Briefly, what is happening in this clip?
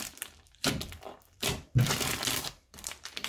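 Crunchy slime with beads mixed in, squeezed and pressed by hand.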